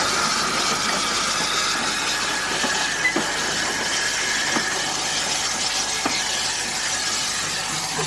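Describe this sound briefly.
Andrew Barclay No. 10 saddle-tank steam locomotive working a brake van past the platform.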